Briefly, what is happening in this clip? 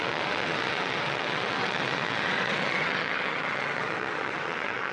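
Steady engine roar on an airport apron, from jet aircraft and a slow motorcade of cars and police motorcycles.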